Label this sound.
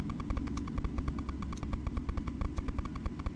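truck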